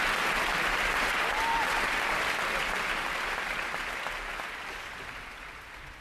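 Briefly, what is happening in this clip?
Audience applauding steadily.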